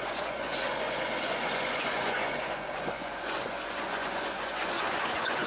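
GAZ-63 truck driving slowly over a rough track: its engine runs steadily under a constant clatter and rattle of the truck's body and fittings.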